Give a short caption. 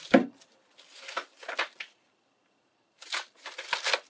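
Book-page paper rustling and crinkling in several short bursts as rolled paper petals are handled and pressed into place.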